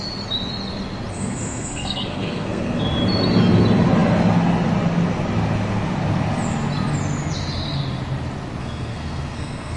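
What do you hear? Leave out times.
Frog chorus with scattered short, high chirps.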